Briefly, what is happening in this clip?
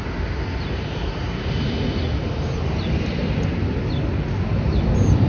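Jet engines of an Airbus A380 running as the airliner moves along the runway.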